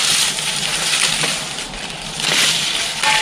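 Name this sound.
sugar cane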